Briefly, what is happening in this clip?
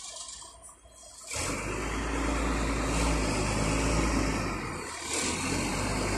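Hino Ranger tronton truck's diesel engine running with a loud, steady low rumble.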